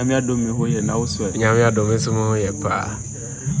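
Crickets trilling in a steady high-pitched drone throughout, under louder stretches of talking.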